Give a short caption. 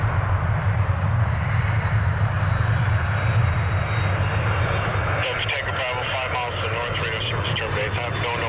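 Boeing 767 jet airliner on final approach with its gear down, flying over.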